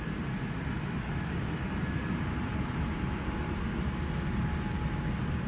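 Steady low rumble and hiss of the cabin air system in a parked Boeing 787-9's empty cabin, with a faint steady tone in the middle.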